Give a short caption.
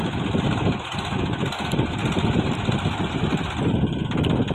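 Tractor's diesel engine running steadily under load while its rear rotary tiller churns through wet paddy mud.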